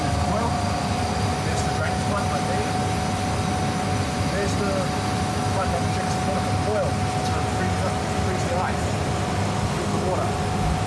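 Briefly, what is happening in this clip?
Walk-in cool room evaporator fans running: a steady low whoosh and hum with a thin steady whine above it.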